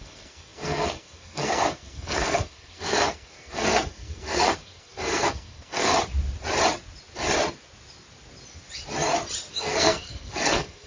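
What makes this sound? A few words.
corn grater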